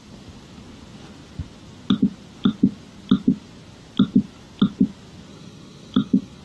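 Computer mouse button clicked six times, each click a sharp press-and-release pair, about one click a second from a little over one and a half seconds in.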